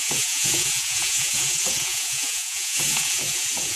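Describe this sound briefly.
Sliced onions, garlic and spices frying in hot oil in a frying pan, with a steady sizzle and the light scraping of a wooden spoon stirring them.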